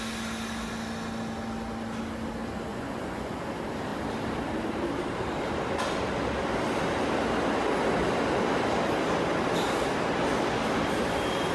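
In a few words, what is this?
subway train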